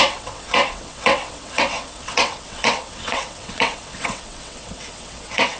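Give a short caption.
Kitchen knife chopping through red capsicum pepper onto a wooden cutting board.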